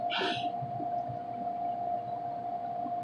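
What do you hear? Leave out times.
A person eating quietly.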